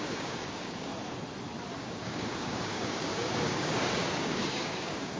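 Sea surf washing onto a beach as a steady rush, swelling a little about three and a half to four and a half seconds in as a wave comes in.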